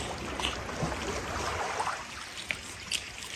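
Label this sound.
whisper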